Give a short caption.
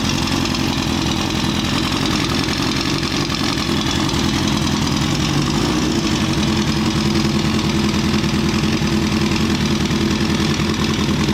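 Suzuki GSX-R1000 inline-four motorcycle engine in a dwarf race car, idling steadily on its first heat cycle after being freshly built.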